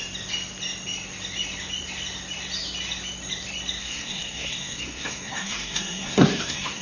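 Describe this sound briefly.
Wild birds singing.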